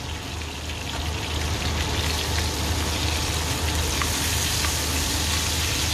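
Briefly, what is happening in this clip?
Food frying in a hot pan: a steady sizzle.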